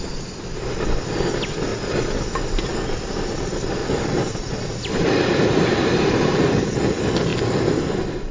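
Portable gas canister stove burning steadily under a pot of water, a steady hissing rush. It stops abruptly near the end.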